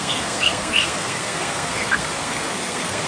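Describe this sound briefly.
Steady rush of running water.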